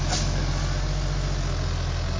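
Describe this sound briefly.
Sumitomo excavator's diesel engine running steadily at a constant speed.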